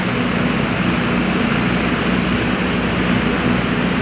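Steady, even background hiss with a low hum underneath, unchanging throughout.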